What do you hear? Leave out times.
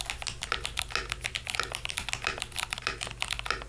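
Continuous typing on a Vortex Model M SSK mechanical keyboard with Gateron G Pro 2.0 Brown tactile switches on a brass plate with Poron foam: a dense, irregular run of key clicks and clacks, over a steady low hum.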